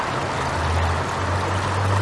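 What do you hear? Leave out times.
Shallow stream water running steadily.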